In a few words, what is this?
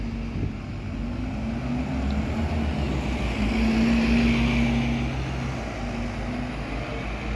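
bus engine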